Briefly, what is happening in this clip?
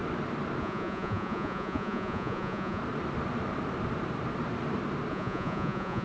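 Steady running noise heard inside a moving Trolza-5265.00 Megapolis trolleybus, an even rumble with no breaks.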